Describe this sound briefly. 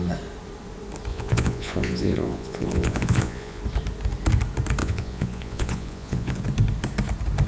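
Computer keyboard typing: irregular runs of keystroke clicks with short pauses between them.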